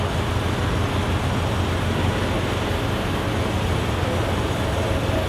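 Steady low rumble of city traffic, even and unbroken.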